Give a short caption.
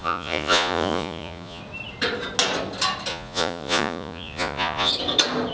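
Steel hood and hood hinges of a Ford Bronco clanking and knocking as they are handled by hand.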